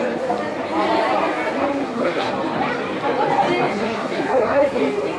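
Overlapping chatter of many people inside a busy café, voices mixed together with no clear words, and a single brief knock a little past halfway.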